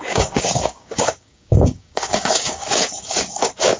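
A cardboard shipping box being handled and opened by hand: short, irregular scrapes and rustles of cardboard and packing tape, with a dull knock a little before halfway and a denser run of scraping in the second half.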